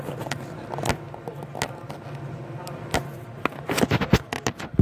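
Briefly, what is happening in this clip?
A pen scratching and tapping as it draws on a sheet of paper, heard as irregular clicks, knocks and scrapes over a steady low hum.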